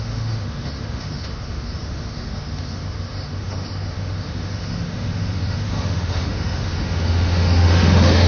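Insects chirping in a steady, even rhythm, with a vehicle passing that swells and fades about seven and a half seconds in.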